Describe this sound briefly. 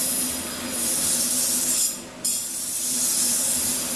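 Belt grinder running at low speed with a steady motor hum, while a hardened steel knife blade is pressed to its worn abrasive belt in three grinding passes, each a loud hiss.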